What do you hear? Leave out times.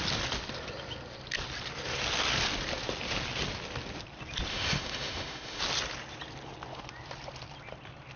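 Hand pruning shears snipping grapevine canes.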